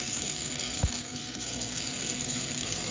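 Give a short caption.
A low steady machine hum.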